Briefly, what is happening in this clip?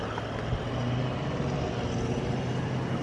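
Street traffic noise with a steady low engine hum.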